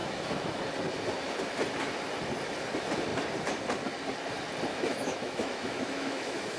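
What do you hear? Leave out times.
Steam-hauled heritage passenger train rolling over jointed track and points, its wheels clicking on the rail joints, with flange squeal from the curves, heard from an open carriage window.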